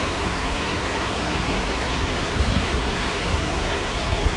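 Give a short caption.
Outdoor ambience with steady wind noise rumbling on the microphone, broken by a few low thumps.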